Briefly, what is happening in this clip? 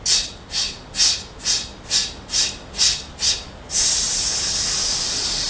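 A man's hissing "sss" breathing drill for singers, driven from the diaphragm.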